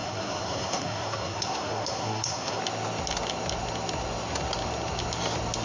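Irregular small clicks and taps of a 10 mm socket on an extension being turned by hand, unscrewing a steering-wheel airbag retaining bolt, over a steady low hum.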